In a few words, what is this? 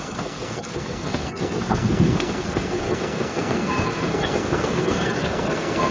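train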